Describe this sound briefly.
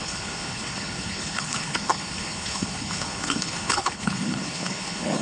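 Outdoor ambience: a steady faint low hum.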